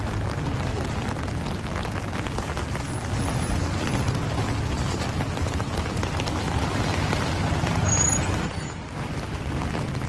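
Road traffic on a wet city street: vehicle engines running and tyres on the wet road, steady throughout. A louder vehicle sound comes about eight seconds in.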